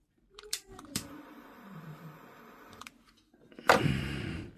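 Small clicks and faint rustling of e-bike wires and connectors being handled and joined, with a louder brief rush of noise about four seconds in.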